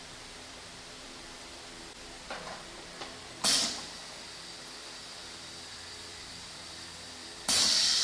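Pneumatic piston filling machine cycling: sharp hisses of compressed air from its air cylinder, a short one about three and a half seconds in and a longer one of nearly a second near the end, over a steady hum.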